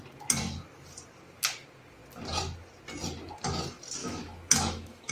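Metal spatula stirring and scraping coarse hot salt with black chickpeas in an aluminium kadhai, with soft scraping swells and four sharp clicks spread through.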